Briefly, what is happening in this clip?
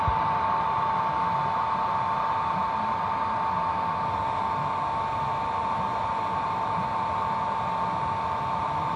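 Hair dryer blowing steadily with a high, even whine, heating the back of a Samsung Galaxy A20s to soften the adhesive under its camera glass.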